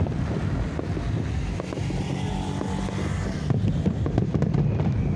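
Fireworks popping and crackling over a steady low rumble, with a motor vehicle's engine running past close by in the middle.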